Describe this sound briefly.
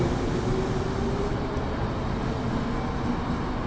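Electric train running at the platform with steady rumbling noise and a faint motor whine that rises slowly in pitch.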